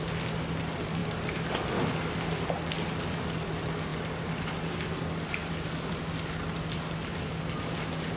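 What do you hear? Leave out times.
Water in a polar bear's pool splashing and running with a steady rain-like hiss over a low steady hum, as a polar bear cub swims and paddles about.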